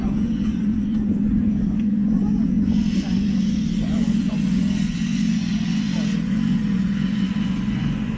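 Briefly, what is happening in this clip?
City street sound: a steady low engine hum with traffic passing and voices in the background.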